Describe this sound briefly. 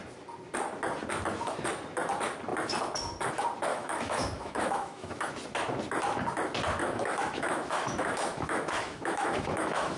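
Table tennis rally.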